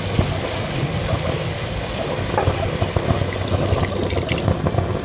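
Water poured from a cup onto fried mutton and spices in a pressure cooker pot, a faint steady trickle with a few light clicks.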